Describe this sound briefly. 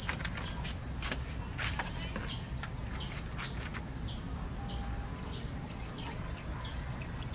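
Steady high-pitched drone of insects.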